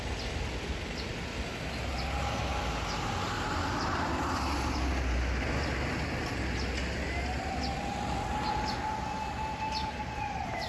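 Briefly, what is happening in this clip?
Emergency vehicle siren wailing in slow cycles.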